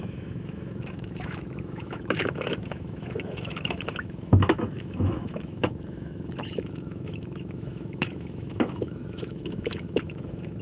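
Boat engine running steadily while a fishing net is hauled aboard, with irregular knocks, wet slaps and scrapes as fish are worked free of the mesh, busiest from about two to six seconds in and again near the end.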